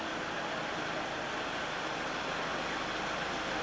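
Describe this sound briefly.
Kubota L4701 tractor's diesel engine running while working the front loader, its note stepping up and down as the bucket is raised, tipped to dump a load of corn ears and lowered.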